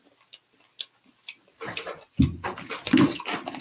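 Close chewing of a crispy chocolate bar with crunchy pieces and nuts: irregular crunching that starts about two seconds in, after a near-silent start, with the loudest crunch about three seconds in.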